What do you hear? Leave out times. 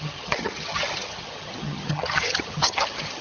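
Shallow river water sloshing and lapping around a wading angler's legs as he shifts and handles his rod after a cast, with scattered light clicks and knocks.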